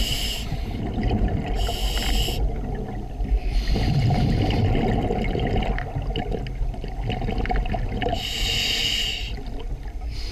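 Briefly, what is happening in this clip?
Scuba diver breathing through a regulator underwater.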